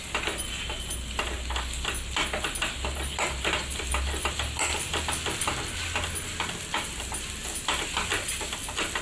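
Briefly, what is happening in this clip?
Steel spoon scraping and tapping against a nonstick kadhai as mashed sweet potato is stirred and roasted in ghee, in quick, uneven clicks, with a faint sizzle underneath.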